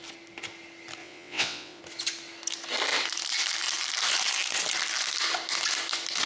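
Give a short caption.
Foil-lined wrapper of a hockey card pack being torn open and crinkled by hand.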